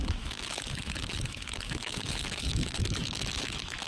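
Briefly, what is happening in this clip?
Heavy rain falling, with gusty wind buffeting the microphone in rumbles and a steady crackling hiss of rain.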